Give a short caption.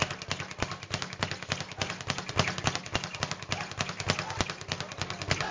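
Speed bag being punched in a fast, unbroken rhythm of sharp rattling impacts as it rebounds off its board.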